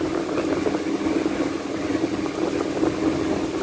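Steady mechanical hum with an even rushing noise.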